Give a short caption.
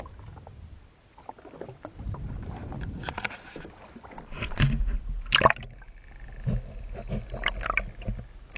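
Sea water sloshing and splashing around a camera held at and below the surface, with a low rumble and irregular knocks and splashes.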